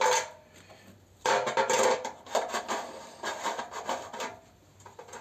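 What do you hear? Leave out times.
Hands working the plastic fuel cap on top of a small petrol engine's tank: clattering and scraping in three bursts.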